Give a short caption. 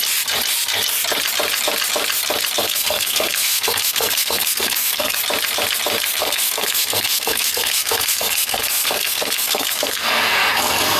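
Pneumatic eyelet pin insertion machine at work on a circuit board.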